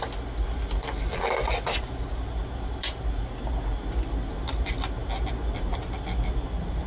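Plastic lid pried off a fountain-drink cup: a short crackle about one and a half seconds in and a sharp click a little later, then a few faint sips and swallows as the drink is gulped straight from the cup.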